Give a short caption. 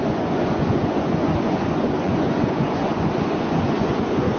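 Rough surf breaking and washing below a pier: a loud, steady rush of churning white water, with wind buffeting the microphone.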